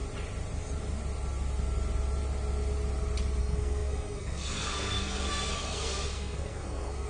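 A hand rubbing across a hardwood deck board for about a second and a half, a little past midway, over a steady low hum.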